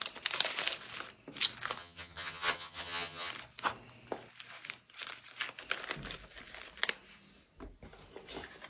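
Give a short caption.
Clear plastic diary pouches and paper scraps rustling and crinkling as they are handled and stacked, with scattered light taps on the desk.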